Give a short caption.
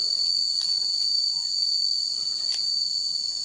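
Steady high-pitched insect drone, one unbroken tone with a fainter higher band above it, over scattered light clicks and rustles of dry leaf litter.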